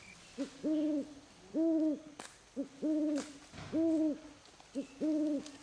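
An owl hooting: a steady series of low hoots about one a second, some coming as a short note that leads straight into a longer one.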